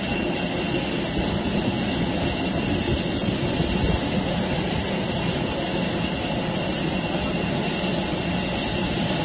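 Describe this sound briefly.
Steady, loud jet noise from an Airbus A320 idling on the taxiway, heard close under the aircraft.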